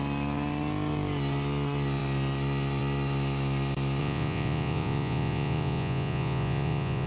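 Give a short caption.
Gas-powered ice auger engine running steadily while drilling a hole through the ice.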